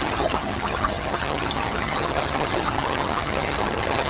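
Night-time tropical ambience of calling frogs and insects: a dense, steady hiss dotted with many short chirps.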